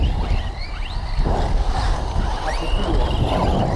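Wind buffeting the microphone with a heavy, uneven rumble. Over it comes the faint, distant whine of electric RC cars' brushless motors, rising and falling in pitch as they accelerate and brake around the track.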